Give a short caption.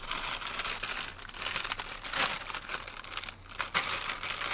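Crinkling and rustling of packaging being handled, in three spells.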